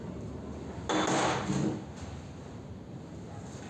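A short metallic clatter about a second in, from metal parts handled on a steel welding table, dying away within a second.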